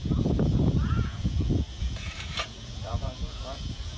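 Compost being raked and packed into a ring of clay roof tiles: dull scraping and knocking for the first two seconds, then a single sharp clack.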